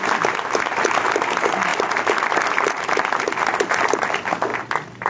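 Audience applauding, dense clapping that thins out to a few lone claps near the end.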